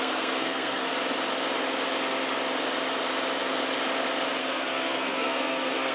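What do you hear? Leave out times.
Beechcraft A36 Bonanza's piston engine and propeller at climb power: a steady, unchanging drone with hiss and a few fixed hum tones, heard through the cockpit intercom.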